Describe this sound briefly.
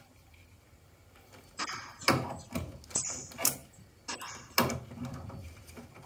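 Metal clicks, knocks and clatter of a spanner working the union nuts on a combi boiler's gas valve.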